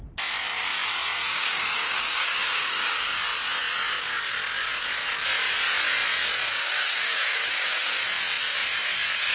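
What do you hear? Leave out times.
High-pressure washer jet spraying steadily onto raw sausages on concrete: an even, steady hiss.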